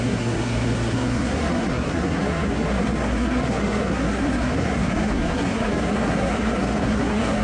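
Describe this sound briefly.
Steady loud rushing roar of car-wash tunnel machinery running.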